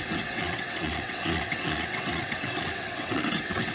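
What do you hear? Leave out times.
Handheld electric mixer running steadily, its beaters whipping egg yolks, salt and flour into stiffly beaten egg whites for a frying batter, with a pulsing low churn under the motor whine.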